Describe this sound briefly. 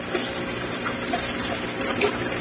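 Aquarium air stone bubbling steadily in a shallow plastic basin of water, with small bubble pops and a faint steady hum underneath.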